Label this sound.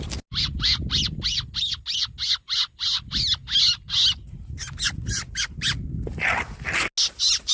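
predator call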